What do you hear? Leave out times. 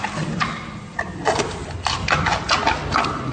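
Giant panda chewing a bamboo shoot: a fast, irregular run of crunching clicks, with about five louder crunches spread through.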